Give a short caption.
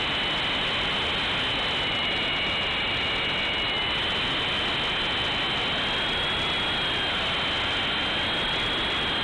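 Close-up whine of an E-sky Big Lama coaxial RC helicopter's electric motors, wavering up and down in pitch as the throttle changes, over a loud, steady rush of rotor wash on the onboard microphone.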